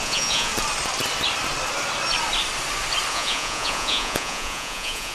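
Outdoor street background noise with many short high chirps and a few faint clicks.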